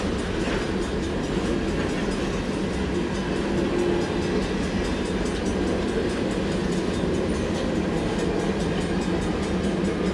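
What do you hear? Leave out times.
Freight train of empty potash covered hoppers rolling past, steel wheels on rail making a steady rumble.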